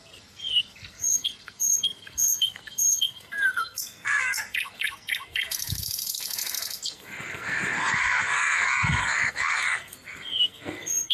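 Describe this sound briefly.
Birds chirping and calling: many short chirps and quick trills.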